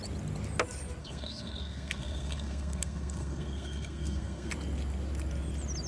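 Two people chewing bakso meatballs, with scattered clicks of forks against the plate and one sharp clink about half a second in, over a steady low rumble. A few short bird chirps come through, one about one and a half seconds in and a quick descending run near the end.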